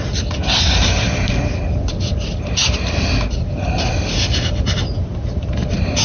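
Sharpie felt-tip marker faintly scraping across a scratch-off lottery ticket in short, irregular strokes as letters are marked off, strongest about half a second in.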